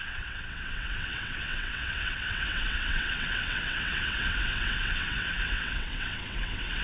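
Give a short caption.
Wind rushing over an action camera's microphone on a fast bicycle descent, swelling and easing with speed.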